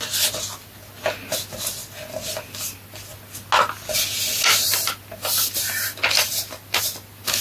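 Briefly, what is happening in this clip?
A sheet of paper being folded and creased by hand into a paper airplane: faint, irregular rustling and crinkling, with a few sharper creasing strokes.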